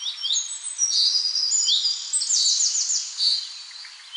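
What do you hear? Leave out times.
Birds singing and chirping in a dense, overlapping chorus of high-pitched trills and short calls.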